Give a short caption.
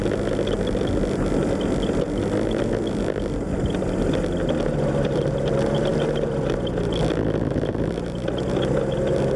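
The microlight trike's Rotax 582 two-stroke engine runs at low power while taxiing on the ground, its speed rising and falling with the throttle.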